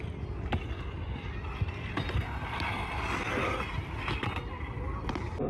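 Stunt scooter wheels rolling over smooth concrete in a skatepark bowl, a steady rumble broken by about five sharp clacks.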